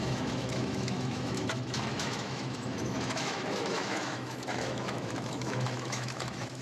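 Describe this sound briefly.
Twin-shaft shredder's toothed rotors tearing and crushing metal cans: a dense grinding crunch with many sharp metal cracks over the steady hum of the drive.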